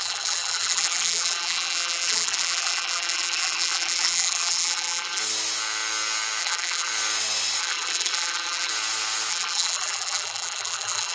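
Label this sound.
orbital sander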